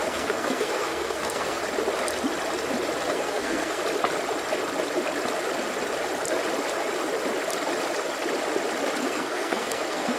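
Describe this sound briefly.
A river or stream running steadily, an even rush of water.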